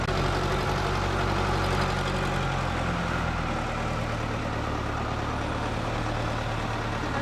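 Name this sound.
engine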